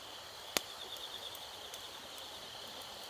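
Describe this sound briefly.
Wood campfire crackling, with sharp irregular pops and snaps. Under it runs a steady chorus of crickets chirping.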